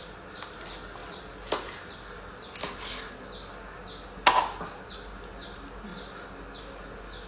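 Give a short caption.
A few sharp chops of a cleaver on a wooden cutting board.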